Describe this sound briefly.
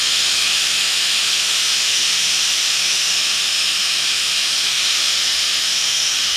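Dynabrade power file, a small belt sander, running against a steel part turning in a metal lathe, giving a loud, steady hiss.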